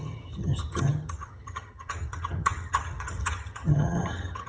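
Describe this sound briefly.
Hard plastic clicks and knocks of a bicycle phone holder being handled and pressed onto its handlebar mount.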